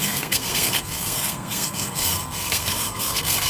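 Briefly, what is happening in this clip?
A 1:76 Diatone Q25 micro RC car driving on a cloth-topped rubber track mat.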